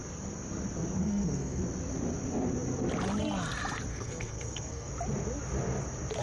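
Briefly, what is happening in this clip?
A steady, high-pitched drone of insects, with water sloshing and splashing as someone wades through shallow river water.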